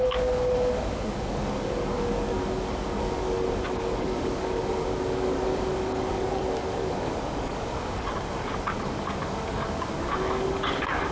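Small metal clicks of jewelry pliers and jump rings being handled: a few scattered ticks, the sharpest near the end, over a faint steady hum.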